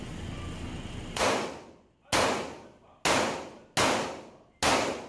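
Six pistol shots from a Glock 17, fired one at a time at a steady pace of a little under one a second, starting about a second in, each followed by a short echo.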